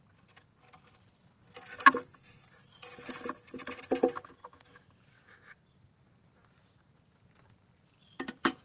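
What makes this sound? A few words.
insect box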